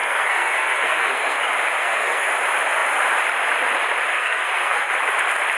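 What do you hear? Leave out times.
Sea waves surging over and draining off a rocky shore, a steady rush of foaming water.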